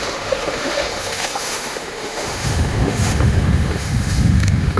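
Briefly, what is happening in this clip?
Water poured steadily into a plastic funnel and running down a PVC cleanout pipe, washing foaming root killer into a root-clogged leach field line.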